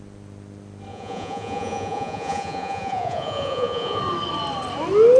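A siren wailing. About half a second in, a held tone begins; it slides down in pitch and then sweeps back up and louder near the end.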